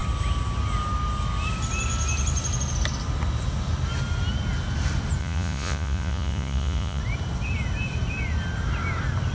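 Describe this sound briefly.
Electric motor and propeller of a Flightline F8F Bearcat 1200mm RC warbird flying overhead.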